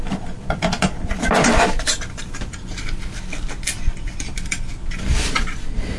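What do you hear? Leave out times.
Small circuit-board panels and a plastic connector block of a Modal Craftsynth kit being handled and pushed together.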